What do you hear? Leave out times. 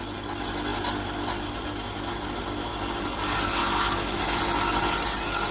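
Bench grinder wheel grinding the teeth of a steel saw blade in bursts.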